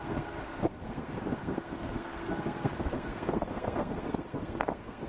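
Wind buffeting the microphone over the steady running of crane machinery hoisting a clamshell grab, with a thin constant whine and scattered knocks and clatters.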